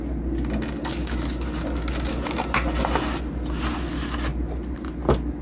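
Cardboard box and clear plastic tray of small gel polish bottles being handled as the set is pulled out of its box, with a sharp click about three seconds in and another near the end.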